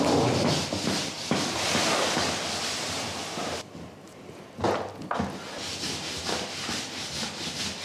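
Hands handling raw samsa dough on a cloth-covered wooden board: soft rubbing and rustling of the cloth, with two light knocks about four and a half seconds in.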